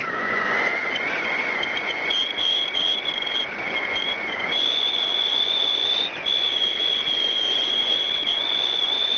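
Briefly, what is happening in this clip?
Rushing wind on a hang glider in flight.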